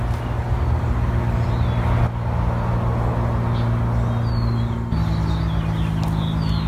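Outdoor ambience: a steady low hum that shifts pitch twice, with small birds chirping now and then and a few faint clicks.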